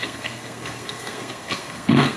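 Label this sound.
chewing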